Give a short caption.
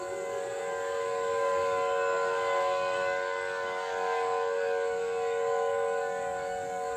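Several distant outdoor warning sirens across a town sounding together in a monthly test, among them a Federal Signal Thunderbolt 1003, a Whelen 2803 and Federal Signal 2001-SRNBs. Their steady tones overlap and swell and fade in loudness.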